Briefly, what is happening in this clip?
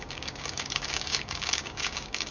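Clear plastic parts bag crinkling and rustling in the hands, handled to take out a new brass carburettor main jet, with irregular crackles throughout.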